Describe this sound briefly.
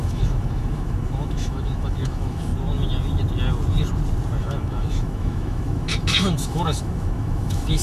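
Steady low road and engine rumble inside the cabin of a car driving along a city street.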